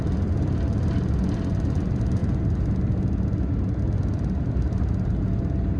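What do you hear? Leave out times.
Boeing 787-9 jet engine and airflow noise heard inside the cabin.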